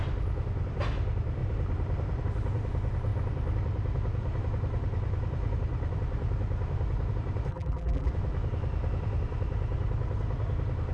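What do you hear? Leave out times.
Steady rumbling wind and road noise on a moving bicycle's microphone.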